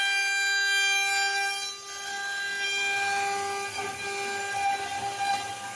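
CNC router spindle and cutter milling aluminium: a steady high-pitched whine made of several held tones, dipping briefly about one and a half seconds in.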